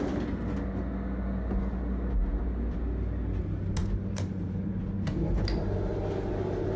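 Steady low hum inside a Schindler hydraulic elevator cab, with a few sharp clicks about halfway through as the car's call buttons are pressed.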